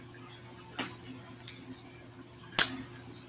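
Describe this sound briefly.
Wet mouth smacks and sucking clicks of someone eating meat off a neck bone with her fingers.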